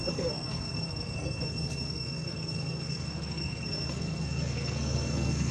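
Steady high-pitched insect drone, two even tones held unbroken, over a low rumble that swells slightly near the end.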